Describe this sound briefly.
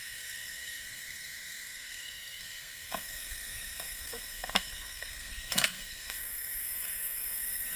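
Steady high-pitched chorus of forest insects.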